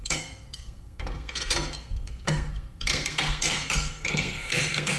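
Irregular metallic clicks and clacks of Romanian PSL rifle parts being handled and fitted together during reassembly.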